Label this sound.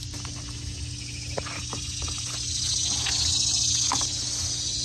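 knife cutting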